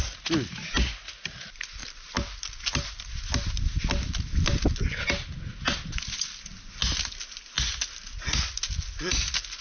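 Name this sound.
wood chopping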